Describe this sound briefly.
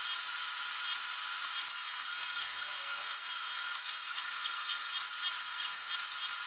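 Milling machine running steadily as its cutter machines the cam lobes of a small model-engine camshaft: an even high hiss with a steady whine, unchanging throughout.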